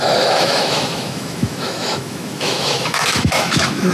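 Handling noise from a live handheld microphone as it is carried across the room: faint rustles and breaths, then a few short, sharp knocks about three seconds in as it is held out.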